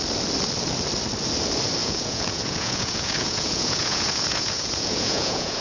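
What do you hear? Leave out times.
Wind rushing over the microphone of a Pegasus Quantum 912 flexwing microlight trike in flight: a loud, steady rush that swells and eases.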